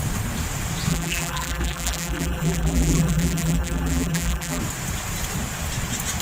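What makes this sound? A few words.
rain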